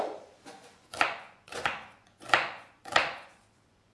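Kitchen knife cutting through a peeled onion onto a plastic cutting board: about five sharp chopping strokes, roughly two-thirds of a second apart, after a longer noise at the very start.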